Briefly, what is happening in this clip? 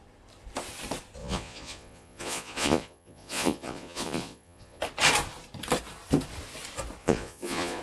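Cardboard shipping box being opened by hand: irregular scrapes, rustles and knocks as the flaps are pulled apart.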